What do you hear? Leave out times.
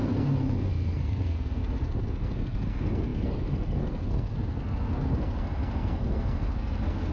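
Kawasaki Ninja 500R's parallel-twin engine running on the road, its pitch rising and falling as it revs through the gears, under heavy wind noise on the microphone.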